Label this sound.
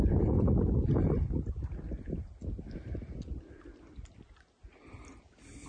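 microphone buffeting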